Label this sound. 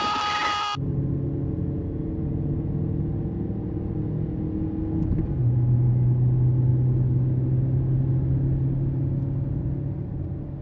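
car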